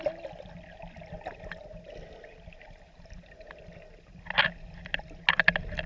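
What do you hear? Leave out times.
Underwater sound picked up by a snorkeler's camera: a muffled steady hum with some wavering tones.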